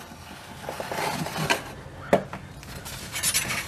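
Utility knife blade scraping as it scores aluminum sheet along a metal straightedge: two scoring strokes, with a sharp knock between them.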